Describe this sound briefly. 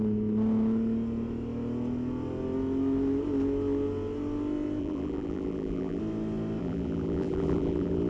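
BMW 325is race car's inline-six engine at high revs, heard from inside the cabin. Its pitch climbs through the gears and breaks at each gear change.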